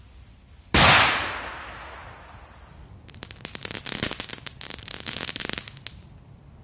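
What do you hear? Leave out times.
Firecrackers going off.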